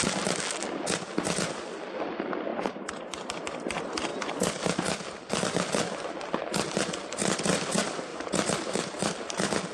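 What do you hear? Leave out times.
Fireworks display: aerial shells bursting in a continuous run of sharp bangs at irregular intervals, often several in quick succession.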